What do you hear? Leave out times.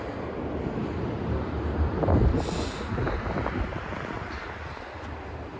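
Steady road and engine rumble heard from inside a moving car, with three sharp thumps spread through it.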